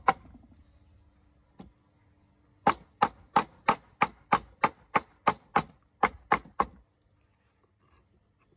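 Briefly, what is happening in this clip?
Snail shells clattering into a stainless-steel frying pan in a few handfuls.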